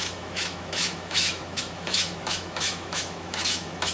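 A cooking utensil scraping and stirring in a frying pan, in quick repeated scratchy strokes, about two to three a second, over a steady low hum.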